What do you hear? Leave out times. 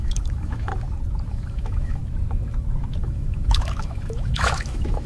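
Water lapping and sloshing around a small fishing boat over a steady low rumble.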